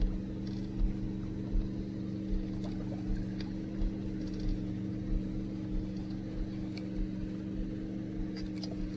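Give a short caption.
A boat motor humming steadily at one constant pitch, with irregular low thumps against the microphone and a few light clicks.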